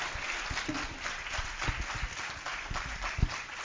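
Lecture audience applauding, many hands clapping steadily.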